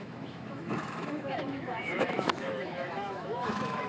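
People talking in the background, with a single sharp click about two and a half seconds in.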